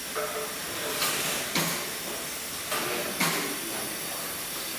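Stationary engines running in an engine hall: a steady hiss with a few irregular sharp knocks or puffs, several coming in close pairs.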